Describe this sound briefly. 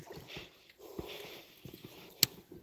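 Topwater popper lure being chugged across the water on the retrieve: a few sharp plops and splashes.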